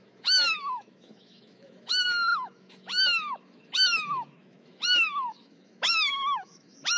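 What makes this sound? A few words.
kitten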